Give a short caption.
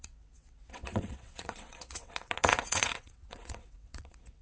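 Plastic LEGO bricks and Technic parts being handled and fitted together: scattered small clicks and taps, with rubbing and scraping of plastic on plastic and on the tabletop.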